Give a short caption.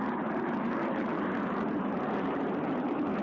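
Fighter jet engines flying overhead, a steady, loud rushing noise.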